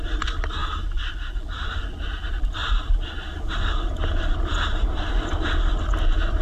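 Riding noise from an e-bike on an enduro trail: a steady low rumble of tyres and wind on the microphone, with the rider's hard breathing pulsing about twice a second and a couple of sharp rattling clicks about half a second in.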